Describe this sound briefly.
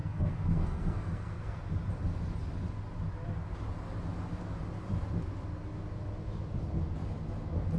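Duewag B80C electric light-rail car running along the line: a steady low rumble of wheels and running gear with a continuous hum and occasional small clicks.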